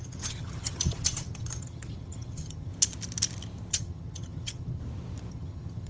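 Small toy monster trucks clicking and clattering against each other as they are gathered up in a child's hands: scattered light clicks, with one soft low thump about a second in.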